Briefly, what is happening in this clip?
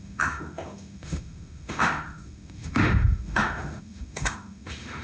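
Scattered light taps and knocks.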